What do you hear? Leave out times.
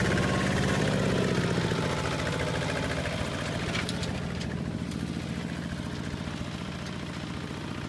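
Single-cylinder diesel engine of a Kubota two-wheel walking tractor chugging through mud with a fast, even pulsing beat.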